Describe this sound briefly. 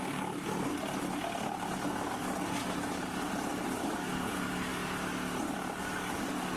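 Rotexmaster wood chipper running steadily at a constant drone while logs are carried on its infeed conveyor into the chipper.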